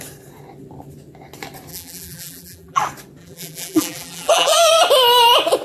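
High-pitched laughter in a few wavering bursts starting about four and a half seconds in, after a few quiet seconds.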